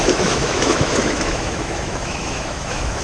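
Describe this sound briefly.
Sea surf washing against a rocky shoreline, with wind buffeting the microphone.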